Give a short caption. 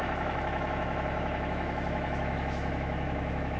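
A motor running at a steady speed: a really loud, constant drone with a low hum that neither rises nor falls.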